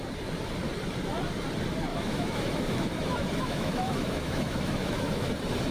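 Swollen flash-flood water rushing over a low causeway, a loud steady rush of water with faint voices of people nearby.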